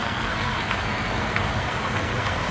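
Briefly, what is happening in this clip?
HO scale model diesel train rolling along the track.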